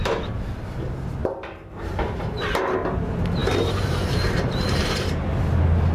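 Cordless drill run in a few short whining bursts, drilling a drain hole through the corner of a plastic tray, with the tray scraping and knocking as it is turned and handled.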